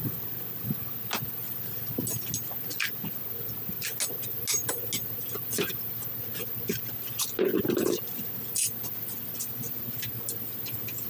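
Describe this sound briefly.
Hand-weeding in wood-chip mulch: irregular scratching, rustling and sharp little clicks as gloved hands and a small metal hand weeder dig and tear out weeds.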